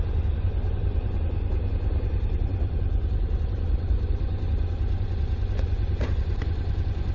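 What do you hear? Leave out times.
On-board riding noise from a Honda CTX700N motorcycle: a steady low rumble of engine and wind buffeting.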